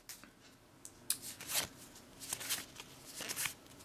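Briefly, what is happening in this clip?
Foil wrapper of a Magic 2013 booster pack crinkling and tearing open.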